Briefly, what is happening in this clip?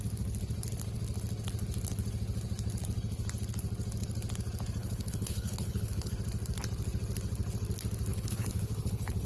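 Low fire burning through dry leaf litter, crackling and ticking with a few sharper pops, over a steady low rumble.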